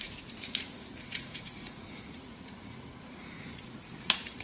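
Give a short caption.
Cooked crab leg being pulled apart by hand to get the meat out: scattered small clicks and cracks of shell, with soft squishes of meat.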